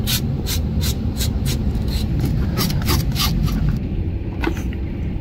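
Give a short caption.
Wire brush scraping vachetta leather in quick, scratchy strokes.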